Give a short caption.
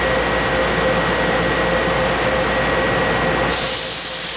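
Tanaka 6 kW laser cutting machine cutting 3/8-inch mild steel plate: a steady, loud rush of gas and machine noise with a steady hum and a higher steady tone.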